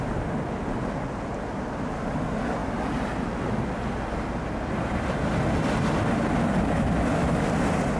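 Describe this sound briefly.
Sea waves breaking and washing over rocks.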